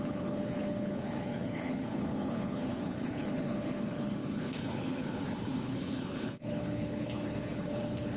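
Large power hammer forging red-hot steel, a rapid, continuous run of heavy blows with the machine's mechanical clatter. It breaks off briefly about six seconds in and resumes much the same.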